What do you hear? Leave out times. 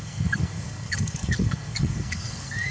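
Newborn macaque giving short, rising, squeaky cries, a handful spread through, over a steady low rumble and scattered sharp clicks.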